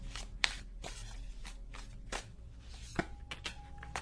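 A deck of tarot cards being shuffled by hand: a quick, irregular run of sharp card clicks and flicks.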